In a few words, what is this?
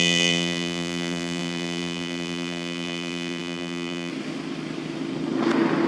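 vehicle horn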